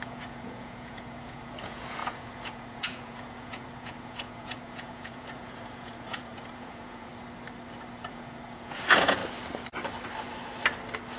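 Scattered small metallic clicks and taps of hand tools at the belt tensioner's central bolt, over a faint steady hum. A louder scraping rustle comes about three quarters of the way through, then a quick run of clicks near the end as a wrench is fitted to the bolt for torquing.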